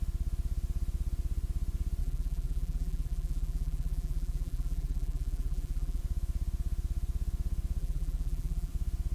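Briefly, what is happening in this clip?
Steady low electrical hum with a buzzy edge, with no programme sound over it.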